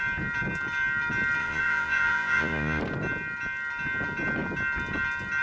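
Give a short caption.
Railroad crossing warning bell ringing steadily, with gusty wind buffeting the microphone.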